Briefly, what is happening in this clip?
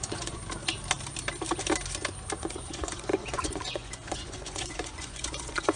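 Pekin ducklings pecking feed off the bottom of an aluminium basin: a rapid, irregular clatter of small bill taps on the metal, with a few faint peeps.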